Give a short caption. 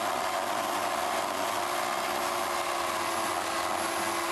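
Craftsman electric chainsaw running steadily as it cuts through a tree stump.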